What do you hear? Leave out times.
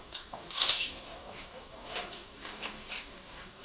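Wet eating sounds of curd rice: the rice is squished and mixed by hand on a steel plate and chewed with a full mouth. There are several short, sharp smacking sounds.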